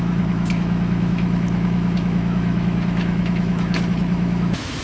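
A steady low mechanical hum, like an engine running, with a few faint clicks over it. The hum cuts off abruptly near the end.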